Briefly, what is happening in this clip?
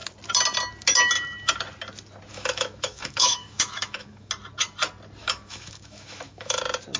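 Steel spanners clicking and clinking on the bolts of a chain-drive ATV's rear axle carrier as the mounting bolts are undone, a stage in slackening the axle to tension the drive chain. Irregular sharp metal clicks, some with a short ring, over a steady low hum.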